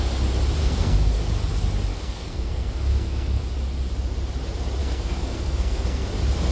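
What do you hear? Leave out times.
Wind rumbling on the microphone over a steady rush of water, heard from the open deck of a moving ferry.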